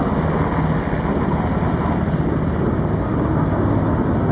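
HH-60 Pave Hawk helicopter hovering low and settling toward the ground, its main rotor chopping steadily with engine noise underneath.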